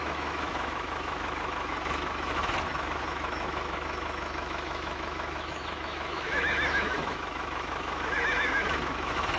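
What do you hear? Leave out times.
Steady tractor engine drone from the toy tractors.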